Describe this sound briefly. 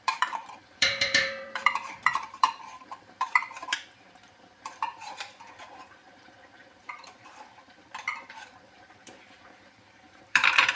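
Metal pots and utensils clinking and knocking: scattered sharp clanks with short metallic ringing, coming in clusters with quieter gaps between.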